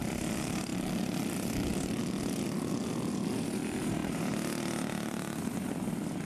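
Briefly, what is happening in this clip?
Several racing go-kart engines buzzing as the karts race around a dirt oval. Their pitch wavers up and down as they go through the corners and pass.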